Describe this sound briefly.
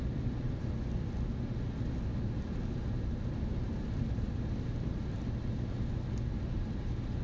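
Steady road noise of a car at motorway speed, heard inside the cabin: a continuous low rumble of tyres and engine with a faint steady hum.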